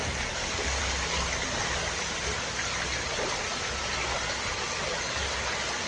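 Sil river flowing steadily past rocks: an even rush of running water.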